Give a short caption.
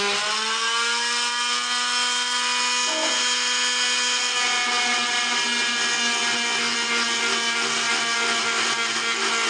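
Oscillating multi-tool running continuously with its blade cutting into a round slice of log.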